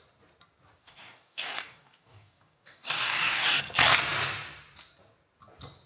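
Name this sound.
power tool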